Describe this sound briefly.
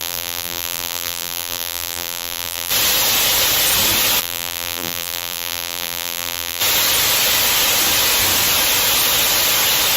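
Sliced flank steak searing in oil in a pan on high heat: a loud, steady sizzle, stirred with a wooden spoon.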